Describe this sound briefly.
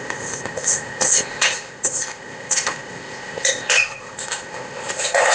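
Wire whisk clinking and scraping against a stainless steel mixing bowl as the bowl is tipped and emptied.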